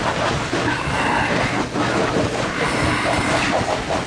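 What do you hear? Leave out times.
Eraser wiping marker writing off a whiteboard: a dry rubbing, scraping noise in repeated back-and-forth strokes.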